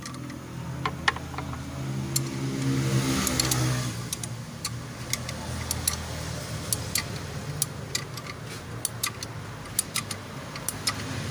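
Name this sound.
spanner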